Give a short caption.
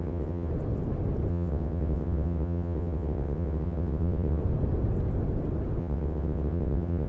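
Steady low rumbling noise, even and unbroken, with no pitch, beat or sudden sounds.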